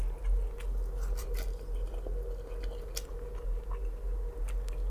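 A person chewing a mouthful of noodles and bread, with scattered small mouth clicks, over a steady low hum.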